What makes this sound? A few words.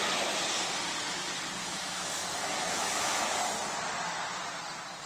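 car passing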